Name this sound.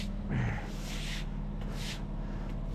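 broom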